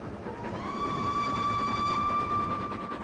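Steam train running, its noise swelling, with the locomotive's steam whistle sounding one long steady note from about half a second in until near the end.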